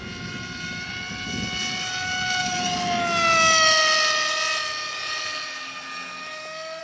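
AXN Clouds Fly Floater RC plane's electric motor and propeller whining at full throttle during a fast pass. The whine is loudest about three and a half seconds in, its pitch dropping as the plane goes by, then climbing again near the end.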